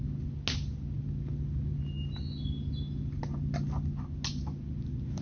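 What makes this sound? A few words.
room tone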